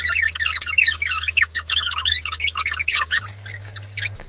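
Rapid, high-pitched squeaky chattering of voices: dialogue played fast-forward, pitched up like chipmunks. A steady low hum runs beneath, steps up in pitch about three seconds in, and stops shortly after.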